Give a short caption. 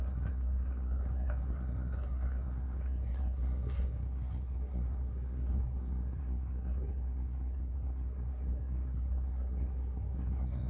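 Mercedes-Benz eCitaro electric bus in motion: a steady low rumble.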